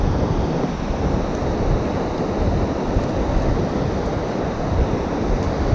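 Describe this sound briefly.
Wind buffeting the microphone.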